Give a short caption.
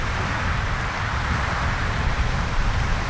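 Riverside Geyser erupting: its jet of water and steam makes a steady, loud rushing hiss, with the falling water splashing down.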